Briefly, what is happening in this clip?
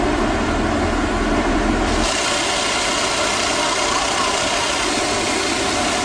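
Rice mill machinery running: a steady mechanical hum over a dense whirring noise.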